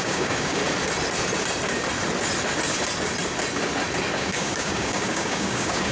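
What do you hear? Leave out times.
Freight cars of a long mixed freight train rolling past close by: a steady rumble of steel wheels on the rails, with a dense run of clicks and clatter from the wheels and couplings.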